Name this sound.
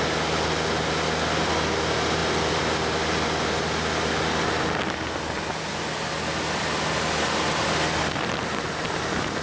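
airplane engine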